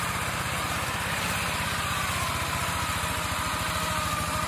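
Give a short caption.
Engine of a two-wheel walk-behind hand tractor rigged as a land-clearing mower, running continuously under load as it cuts through brush. Its pitch rises and falls slowly as the load changes.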